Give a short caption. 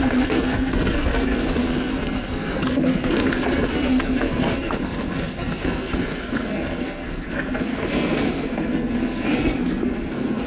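Mountain bike riding fast down a dirt singletrack: wind on the camera microphone, tyre noise and many short rattles and knocks from the bike over bumps, with a steady low hum underneath.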